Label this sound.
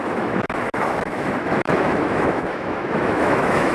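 wind noise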